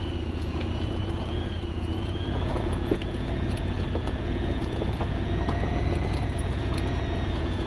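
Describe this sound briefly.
Honda Pioneer 1000 side-by-side's parallel-twin engine running steadily at low trail speed.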